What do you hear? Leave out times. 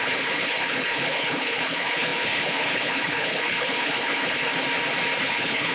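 Electric drain-cleaning machine running steadily, its motor giving a constant whine with a steady high tone as it works through a grease-clogged kitchen drain line.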